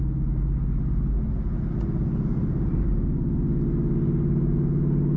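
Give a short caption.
Ford Mustang GT's V8 engine and exhaust under way at cruising speed, a steady deep drone over tyre and road rumble.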